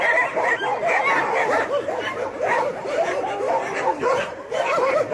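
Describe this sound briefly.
Many dogs barking at once, their calls overlapping in a continuous din.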